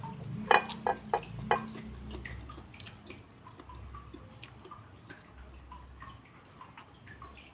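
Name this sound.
chewing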